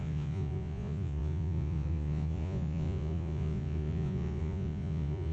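Off-road buggy engine running steadily at an even pitch.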